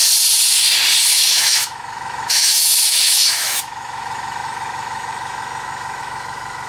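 Two bursts of spray from an aerosol varnish can, each a second and a half to two seconds long with a short gap between, sealing a painted miniature. A faint steady hiss and a thin steady high tone run underneath.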